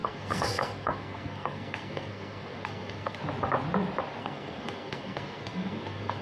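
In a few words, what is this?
stirring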